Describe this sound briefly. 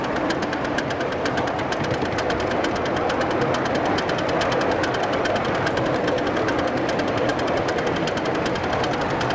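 Miniature live-steam locomotive running on an elevated ride-on track: a fast, even chuffing beat over the steady clatter of the train's wheels on the rails.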